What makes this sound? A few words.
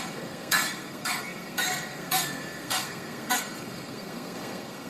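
metal utensils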